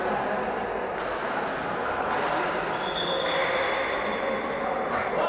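Futsal game sounds in an echoing sports hall: players' voices calling out, sneakers squeaking on the court and a few sharp ball-kick thuds.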